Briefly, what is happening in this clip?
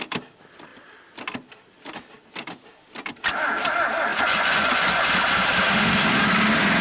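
1972 Toyota Corolla's four-cylinder engine cold-started at −15: slow, uneven cranking strokes.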